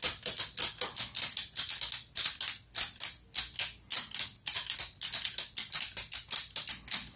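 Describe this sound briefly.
3D-printed plastic flying tourbillon mechanisms ticking, their escapements clicking rapidly and unevenly.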